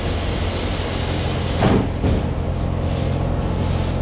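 Steady low hum of a Kawasaki-built Hong Kong Light Rail car, heard from inside the car, with one sharp knock about two seconds in.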